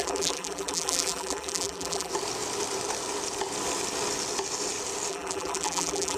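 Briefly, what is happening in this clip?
Salmon pieces sizzling steadily in hot oil in a frying pan, with now and then a light tap of metal tongs as the pieces are turned over. A faint steady hum runs underneath.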